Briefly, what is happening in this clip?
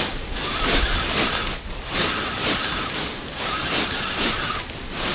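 Spinning reel being cranked during a lure retrieve, a faint whine that comes and goes, over repeated rustling and swishing.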